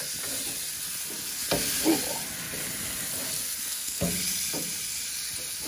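Steaks sizzling steadily on a hot barbecue grill grate, with a metal spatula knocking and scraping against the grate several times as the steaks are flipped.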